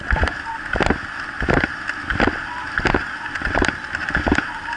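Mountain bike rolling fast over a gravel forest track: steady tyre and wind noise, crossed by sharp knocks that come about every two-thirds of a second.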